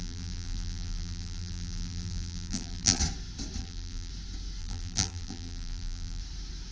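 The truck's 7.3L Power Stroke turbo-diesel V8 idling with a steady low rumble. Over it come a few sharp knocks about three seconds in and another about five seconds in.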